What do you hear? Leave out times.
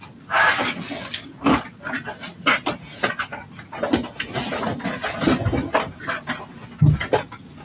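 Scattered knocks, clicks and rustling of objects and packaging being handled and moved about, irregular, with a few sharper knocks.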